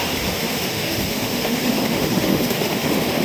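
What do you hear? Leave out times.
Steady rush of heavy rain and floodwater churned up by a vehicle driving through a waterlogged road.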